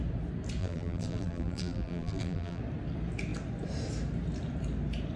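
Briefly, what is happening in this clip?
Close-up eating sounds of green mango slices with bagoong: a scatter of short wet clicks and crunches from biting and chewing over a steady low hum.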